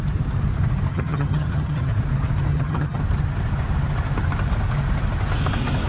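Running noise of the miniature steam locomotive Northern Chief coasting with steam shut off: a steady low rumble of steel wheels on the rails with scattered light clicks, and a short hiss about five and a half seconds in.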